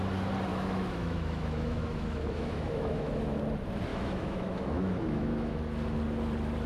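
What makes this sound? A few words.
jet ski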